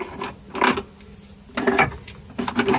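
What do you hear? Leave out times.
Wing nuts being unscrewed by hand at the base of a removable metal camper kitchen pod.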